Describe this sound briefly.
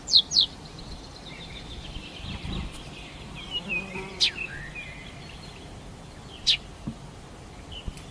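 Small birds chirping and calling, with short chirps, several quick downward-sweeping whistles and a brief rapid trill, over a faint steady hiss.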